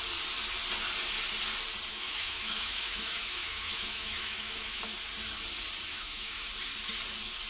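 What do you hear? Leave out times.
Sem beans and potato pieces frying in oil in a kadhai. A wet paste poured onto the hot spices sets off a loud sizzle that slowly dies down while the mix is stirred.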